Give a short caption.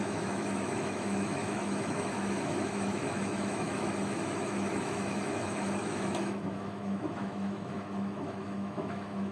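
Zanussi front-loading washing machine humming steadily with a strong low tone while the drum stands still. This is typical of the drain pump running.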